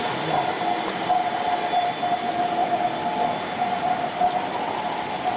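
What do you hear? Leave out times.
Polystyrene picture-frame profile extrusion line running: a steady industrial machinery noise with a constant whine over a broad hiss.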